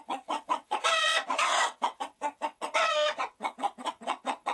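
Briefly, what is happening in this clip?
A flock of chickens clucking rapidly and without let-up.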